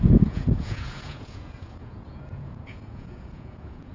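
A few low thumps and a short rustle in the first second or so, as a handheld camera knocks and brushes against a canvas boat cover, then only faint low background noise.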